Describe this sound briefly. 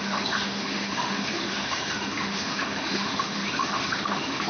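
Steady trickling of running water, a continuous crackly patter with a faint low hum underneath.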